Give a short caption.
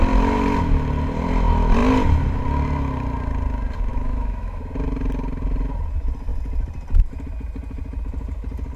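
2007 Yamaha WR450F's single-cylinder four-stroke engine pulling the bike along a dirt trail, its revs rising and falling with the throttle.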